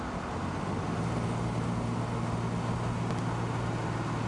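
Inside the cabin of a 1967 Alvis TF21 on the move: its straight-six engine runs with a steady hum over road noise. The engine gets louder about a second in and then holds level.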